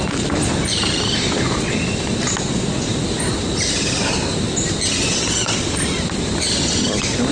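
Forest ambience: birds calling in the canopy, high calls coming in short bunches every second or two, over a steady low background noise, with a few sharp clicks.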